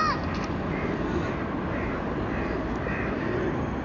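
Steady outdoor background noise with a few faint, distant crow calls. A short held voice sound ends just after the start.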